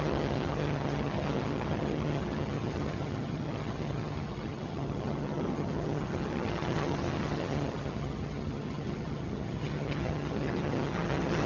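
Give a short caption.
Ocean surf.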